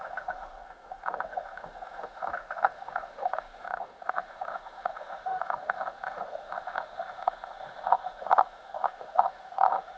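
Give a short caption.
Underwater ambience picked up by a submerged camera.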